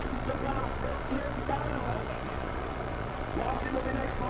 Late-night commuters waiting for the J train to start moving again after line disruptions.
Recorded at Delancey Street/Essex Street station.